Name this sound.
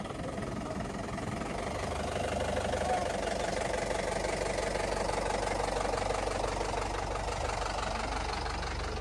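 vehicle engine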